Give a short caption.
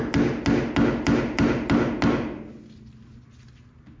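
A hammer tapping a screwdriver against the grease cap of a 1970 Minneapolis Moline U302's front wheel hub to work the cap loose.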